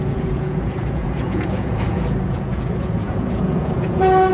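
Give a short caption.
Street traffic rumble.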